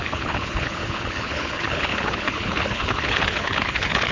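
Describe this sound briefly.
Small motor vehicle being ridden in, open to the air: engine running steadily with road and wind noise.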